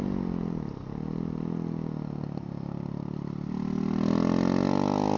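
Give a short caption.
KTM 690 Duke's single-cylinder engine on the move, pulling hard through the gears in several surges of rising pitch with the throttle eased off in between. After a brief dropout it settles into a steady cruise.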